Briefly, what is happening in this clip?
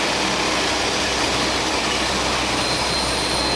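Paper machine's reel section running: a steady mechanical din of its drive motor, gearbox and turning rollers, a low hum under a strong hiss.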